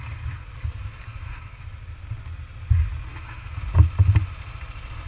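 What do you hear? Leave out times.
Yamaha NMAX 155 scooter's single-cylinder engine idling steadily.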